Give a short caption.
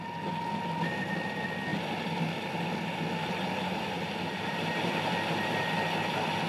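Thermomix food processor blending a watercress coulis.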